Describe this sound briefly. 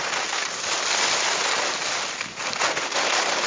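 Skis scraping and hissing over a hard, icy piste during a downhill run, the noise swelling and fading with each turn, with wind buffeting the microphone.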